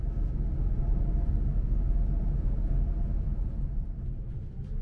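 Scania bus running on the road, heard from inside the cabin: a steady low engine and road rumble, with the engine note rising slightly near the end.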